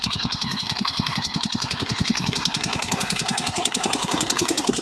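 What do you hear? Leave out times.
Single-cylinder diesel engine of a two-wheel hand tractor running steadily under load as it pulls through rice-paddy mud, with fast, even firing pulses.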